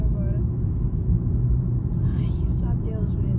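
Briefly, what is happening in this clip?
Steady low road and engine rumble inside a moving car's cabin.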